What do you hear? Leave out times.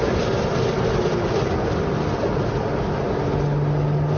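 Porsche's engine under load, heard from inside the car while lapping a race track, mixed with wind and road noise. The engine note holds steady.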